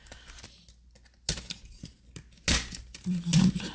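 Paper envelopes rustling faintly in a six-ring budget binder, then three sharp clicks about one and a half, two and a half and three and a half seconds in, the last two the loudest, as the binder's metal rings are snapped open.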